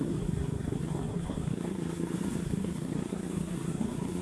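Motorcycle engine running at a steady pitch while the bike is ridden, heard from the rider's seat.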